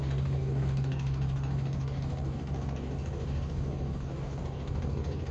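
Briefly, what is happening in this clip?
Helicopter cabin noise: the engine and rotor running with a steady, loud low drone and hum, heard from inside the cabin.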